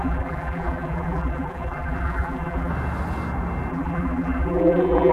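A passenger train runs past with a steady low rumble. Near the end its locomotive's multi-tone air horn starts sounding a chord and holds it.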